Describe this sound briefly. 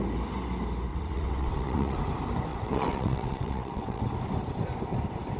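Loaded heavy dump truck's diesel engine running as the truck drives up a steel ferry ramp.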